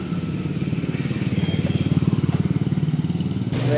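A motorcycle engine running close by, a steady low rapid putter that swells slightly toward the middle and cuts off abruptly near the end.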